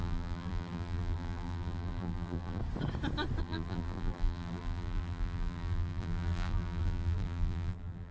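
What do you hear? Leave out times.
Steady low road and wind noise inside a car cruising at highway speed.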